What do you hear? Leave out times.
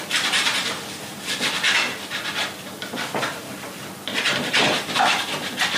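Palette knife scraping and spreading thick paint across a stretched canvas in a series of short, faint strokes.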